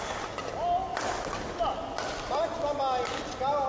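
Badminton rally: three sharp racket strikes on the shuttlecock, about a second apart, with shoes squeaking on the court mat, more often towards the end.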